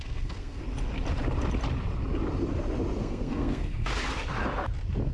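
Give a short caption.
Mountain bike descending a dirt bike-park trail at speed: wind rushing over the camera microphone with tyre rumble, and repeated knocks and clatters from the bike over bumps.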